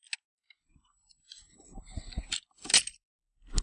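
Wooden chicken-coop doors being pushed shut and latched by hand: a rustling scrape, then one sharp clack about three seconds in, with a few low knocks near the end.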